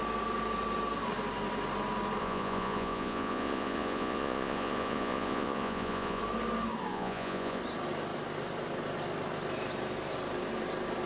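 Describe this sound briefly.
Rough-terrain crane's diesel engine revving up and down several times.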